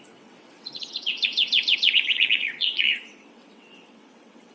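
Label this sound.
bird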